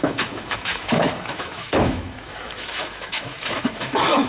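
A scuffle: quick footsteps, knocks and clatter of bodies and furniture on a wooden floor, with a heavy thump about two seconds in.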